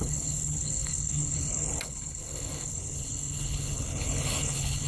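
Steady high-pitched insect chorus, with one sharp click about two seconds in.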